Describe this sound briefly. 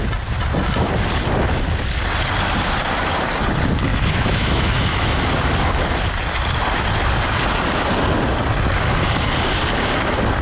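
Wind buffeting the microphone and skis scraping over the snow during a downhill ski run.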